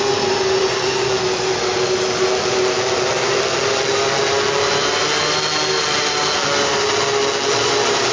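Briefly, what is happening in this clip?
Hexacopter's six brushless motors and 12-inch propellers in flight, a steady buzzing drone that wavers in pitch as the throttle changes and grows louder as it comes closer.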